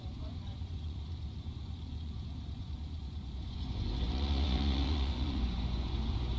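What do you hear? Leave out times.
Light aircraft's piston engine idling steadily, heard from inside the cockpit.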